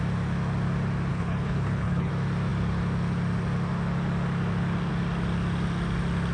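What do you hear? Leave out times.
Cessna 210's six-cylinder piston engine and propeller running at taxi power, a steady drone that grows slowly louder as the aircraft approaches.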